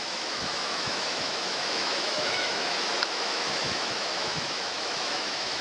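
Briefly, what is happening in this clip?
Steady rush of sea water past a moving cruise ship, with wind on the open deck.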